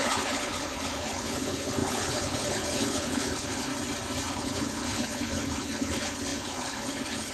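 Kohler Kingston toilet flushing through its flushometer valve: water rushing and swirling steadily through the bowl, with a steady hum from the valve in it.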